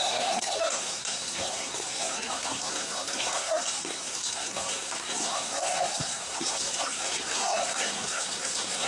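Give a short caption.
Football match sound from the touchline: players calling and shouting across the pitch, with scattered sharp taps and thuds.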